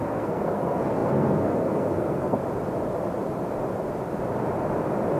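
Steady, even rushing roar of the Cumbre Vieja volcanic eruption, with a couple of faint clicks.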